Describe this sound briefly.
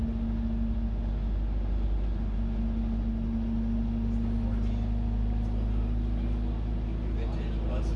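Dennis Dart SLF single-deck bus under way, its rear-mounted engine and drivetrain heard inside the passenger saloon as a loud, steady drone with a held tone that shifts slightly in pitch a few times.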